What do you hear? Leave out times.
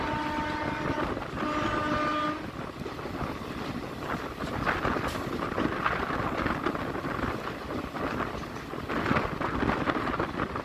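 Train horn sounding two blasts.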